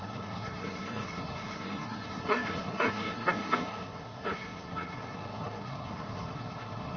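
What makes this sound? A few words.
car horn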